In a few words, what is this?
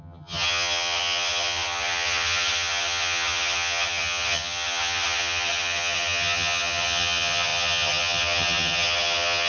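angle grinder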